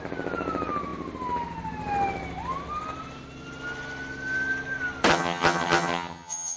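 Emergency-vehicle siren wailing in a slow rise and fall over a steady low rumble, then three sharp bangs in quick succession about five and a half seconds in.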